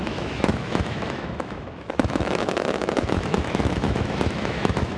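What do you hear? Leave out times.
Mascletà firecrackers: strings of firecrackers hung on wires going off in a dense, continuous rattle of bangs.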